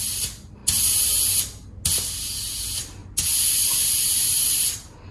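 Air hissing out of a dirt-bike tyre through an inflator gauge's release valve in about five spurts of roughly a second each, with short pauses between. The outer tyre of a TuBliss tubeless system is being bled down toward about 0.3 bar.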